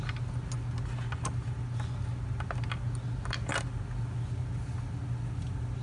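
Light, irregular clicks and taps of hands handling a plastic windshield and its metal mounting bracket hardware, the sharpest click about three and a half seconds in, over a steady low hum.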